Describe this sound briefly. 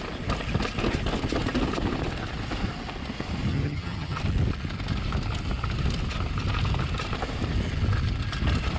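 Downhill mountain bike riding fast over a rocky trail: a continuous rattling clatter of the tyres and bike hitting rocks and roots.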